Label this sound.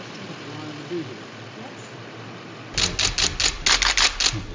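camera shutter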